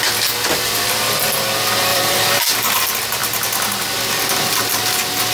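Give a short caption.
Scattered metallic clicks and clinks of hand tools working on a motorcycle engine, over a steady hum.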